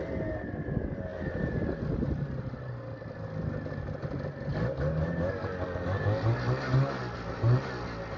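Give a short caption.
A 1996 Arctic Cat Panther snowmobile's two-stroke twin engine running.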